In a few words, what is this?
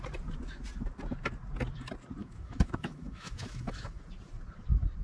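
handling noise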